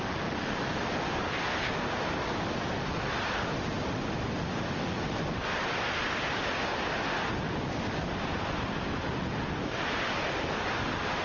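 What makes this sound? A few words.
wind noise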